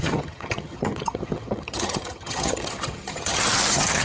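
Scattered crunches and clicks of eating crispy fried chicken, then a plastic bag rustling loudly about three and a half seconds in as a chicken bone is dropped into it.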